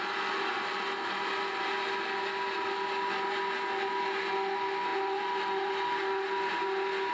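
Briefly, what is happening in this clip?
Cross-flow micro-hydro turbine and its generator running steadily: a constant whine at an unchanging pitch over a steady rushing noise.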